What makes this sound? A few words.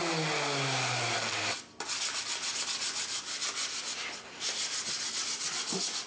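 orbital sander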